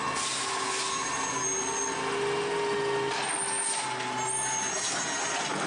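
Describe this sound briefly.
Automated side-loader garbage truck's engine and hydraulics running with a steady whine.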